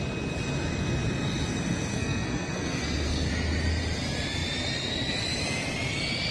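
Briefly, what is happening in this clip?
Jet engines of taxiing L-39 Albatros and L-29 Delfin race jets: a steady high whine over a rushing roar.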